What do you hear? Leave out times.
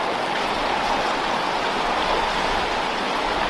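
Steady rushing of a small freestone mountain stream running over its bed.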